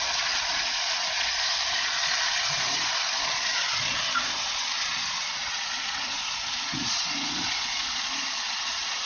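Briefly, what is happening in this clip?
Tomatoes, green chillies and garlic frying in an aluminium karahi: a steady sizzling hiss, with a few light clicks and a low knock along the way.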